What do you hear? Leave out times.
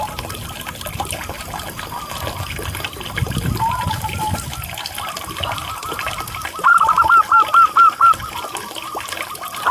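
Zebra doves (perkutut) cooing.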